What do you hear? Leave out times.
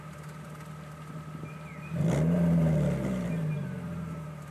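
BMW S52 3.2-litre straight-six, swapped into an E36, being free-revved in short blips through its exhaust, first on stock headers.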